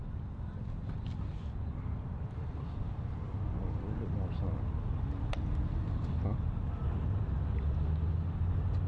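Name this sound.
engine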